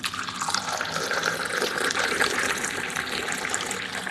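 Steady sound of liquid: a faint watery hiss with many small crackles.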